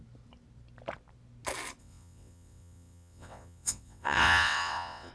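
Drinking from a stainless steel cup: gulps and swallows. A sudden loud exhale about four seconds in fades over a second as the cup comes down. A fan hums steadily underneath.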